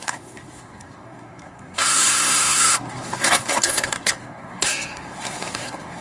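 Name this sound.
power drill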